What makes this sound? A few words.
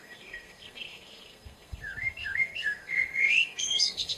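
songbird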